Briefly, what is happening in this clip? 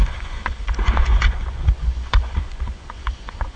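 Wind rumbling on the microphone of a skier's body-worn camera while skiing.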